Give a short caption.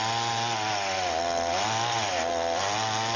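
Two-stroke chainsaw cutting into a log at high revs. The engine note dips and recovers several times as the chain bites.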